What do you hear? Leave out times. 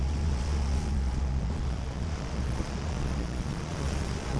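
Wind buffeting the microphone in a steady low rumble over the rush of water and waves, aboard a moving tour boat.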